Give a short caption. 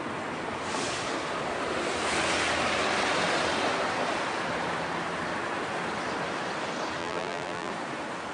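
City street ambience.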